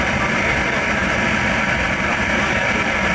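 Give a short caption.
Diesel-fired forced-air space heater running steadily with its burner lit and fan blowing.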